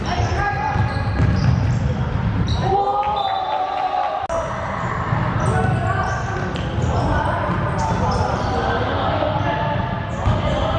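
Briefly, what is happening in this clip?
Basketball being dribbled on a wooden indoor court, with voices calling out, echoing in a large sports hall.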